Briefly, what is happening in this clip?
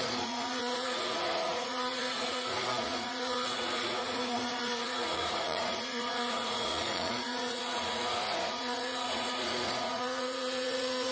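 Motorised power tool running continuously under load, its pitch dipping and recovering in repeated waves.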